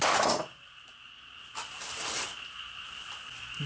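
A sharp knock right at the start, with a burst of loud rustling, then a shorter rustle about two seconds in. A steady chirring of insects runs underneath.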